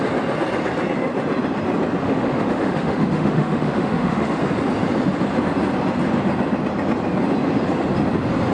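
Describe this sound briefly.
Intermodal freight train's double-stack well cars rolling past, a steady loud clatter of wheels on rail.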